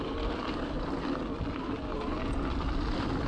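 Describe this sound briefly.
Wind buffeting the microphone of an e-bike in motion on a trail.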